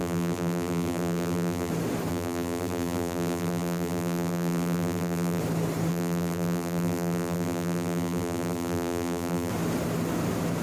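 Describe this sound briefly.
Grain processing plant machinery running steadily: electric motors and bucket elevators giving a loud, constant low hum over an even mechanical rush.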